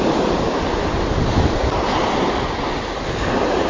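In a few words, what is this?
ocean waves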